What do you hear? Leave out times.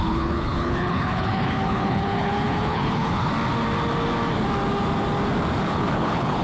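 2018 Kawasaki ZX-6R's inline-four engine running at speed on a racetrack, heard from onboard under a heavy rush of wind.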